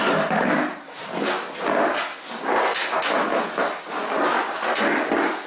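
Camp cot's canvas and metal frame rustling and clicking in irregular bursts as a man shifts his weight on it, trying to stretch the canvas tight onto the frame.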